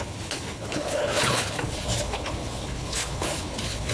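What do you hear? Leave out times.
Metal clamps clinking and knocking against wood and each other as they are set on a glued joint and their screws tightened: a scattered series of sharp clicks and knocks.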